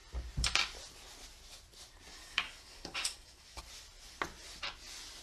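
Soft handling noises: a few light clicks and knocks as a small wooden block and a screw are picked up and put down on the bench, with faint rubbing between them.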